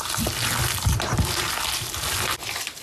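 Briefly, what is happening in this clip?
Hands squishing and kneading a moist chicken and chana dal kebab mixture in a stainless steel bowl.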